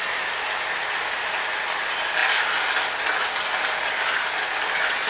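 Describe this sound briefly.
Wet, sticky no-knead focaccia dough being stretched and folded by hand in a glass bowl, a dense wet crackling.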